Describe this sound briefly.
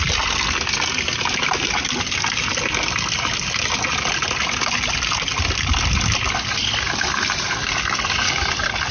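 Water trickling from a small pipe in a stone embankment wall and splashing into a pond: a steady, continuous splashing hiss, with a few brief low rumbles.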